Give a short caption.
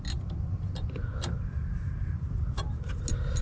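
Irregular small metal clicks and taps from hands fitting a grounding wire into a ground-rod clamp, over a steady low rumble.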